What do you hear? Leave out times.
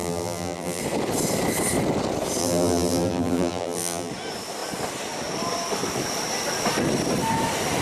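Passenger train coaches running along the track, heard from an open coach door.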